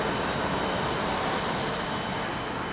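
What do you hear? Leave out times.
Steady jet aircraft noise, an even rushing roar with no rise or fall in pitch.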